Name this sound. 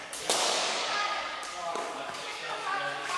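knock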